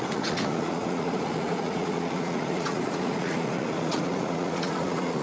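An engine running steadily, with a few light clicks.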